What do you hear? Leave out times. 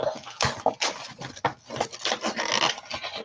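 Gloved hands handling and opening a cardboard trading-card box: a busy run of irregular clicks, taps and rustles of cardboard, with a few sharper ticks.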